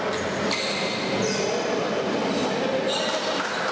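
Basketball game in a large hall: players' and spectators' voices echoing, with short high sneaker squeaks on the court and a couple of sharp knocks near the start.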